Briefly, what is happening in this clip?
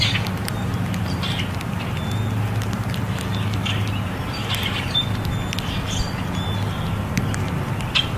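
A feeding flock of grackles giving short, scattered squeaky calls and chirps, with a few sharp clicks and a steady low hum underneath.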